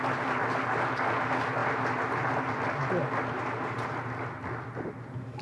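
Audience applauding, the clapping thinning out and dying away over the last second or two.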